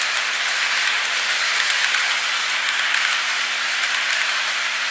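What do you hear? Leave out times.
HO-scale model freight train rolling past close by.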